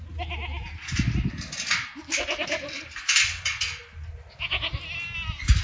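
A herd of goats bleating: several short calls from different goats at different pitches, with scuffling noises between them.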